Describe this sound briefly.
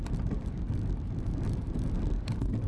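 Riding noise from a mountain bike in motion: steady rumble and wind buffeting on the microphone, broken by scattered small clicks and rattles.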